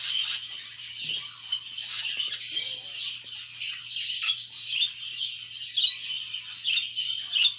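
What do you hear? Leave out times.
A cage of pet budgerigars chattering and warbling nonstop.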